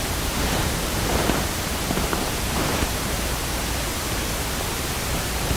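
Steady background hiss, with a few faint soft rustles from a painted canvas being handled.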